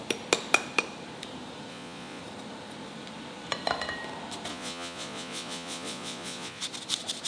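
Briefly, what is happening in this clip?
A ceramic cup clinking a few times against a plastic-rimmed mesh sieve and glass mixing bowl while flour is tipped in.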